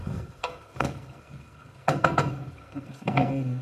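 Wooden spoon stirring chunks of taro and pork in a stainless steel pot, with scattered clacks and scrapes of the spoon and pieces knocking against the pot, a quick run of them about two seconds in.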